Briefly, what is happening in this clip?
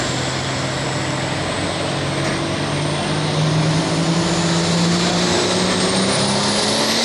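Turbocharged diesel engine of a John Deere super farm pulling tractor. It revs up at the line.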